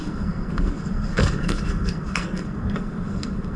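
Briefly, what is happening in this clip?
Scattered small clicks and scrapes of hand tools working on the inside of an opened MacBook Pro, over a steady low hum.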